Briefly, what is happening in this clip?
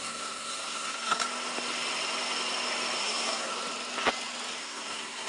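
2001 Toyota Echo's 1.5-litre four-cylinder engine idling steadily with its newly installed MechMan high-output alternator charging, a faint steady high whine over the engine hum.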